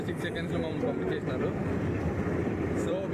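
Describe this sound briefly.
A man talking inside a moving car's cabin, over the steady low drone of the car's engine and road noise.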